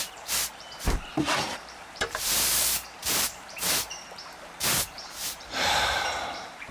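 Broom sweeping: a series of short bristle swishes, about a dozen strokes, some longer than others, with a few light knocks among them.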